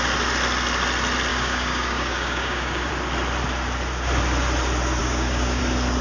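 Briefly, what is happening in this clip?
Toyota 2.0-litre 16-valve four-cylinder engine of a farm generator, fed on gas, running steadily.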